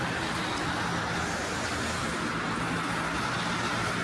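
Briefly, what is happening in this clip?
Steady road traffic on a busy city avenue: car engines and tyre noise.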